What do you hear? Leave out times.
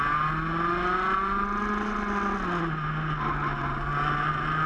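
Two-stroke racing kart engine heard from onboard the kart, its pitch rising through acceleration and falling when the driver lifts for corners.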